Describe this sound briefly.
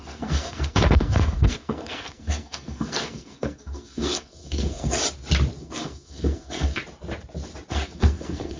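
Pit bull dam whelping on blankets: irregular rustles and clicks as she moves and tends a puppy just born in its sac.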